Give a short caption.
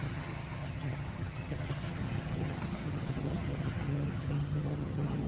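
Wind buffeting the microphone in a steady, low rumble, over choppy water slapping and washing below.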